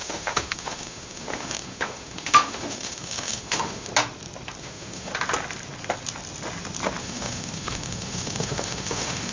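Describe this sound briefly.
Burning plastic Lego TIE fighter model: the flames crackle and sizzle steadily, with many sharp pops scattered throughout.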